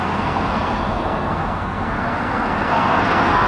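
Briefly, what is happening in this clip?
Highway traffic passing close by.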